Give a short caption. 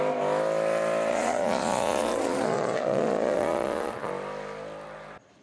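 Drift car's engine revving hard at high rpm as the car slides past sideways with its rear tyres spinning and smoking.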